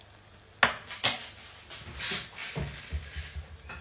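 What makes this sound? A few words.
spoon in saucepan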